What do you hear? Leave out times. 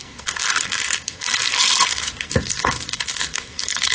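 Thin clear plastic film crinkling as it is peeled off fluffy slime in its tub: a run of irregular crackles.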